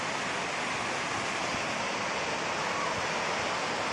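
Waterfall's water rushing nearby: a steady, even noise with no breaks.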